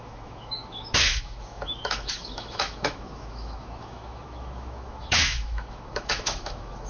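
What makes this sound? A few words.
air rifle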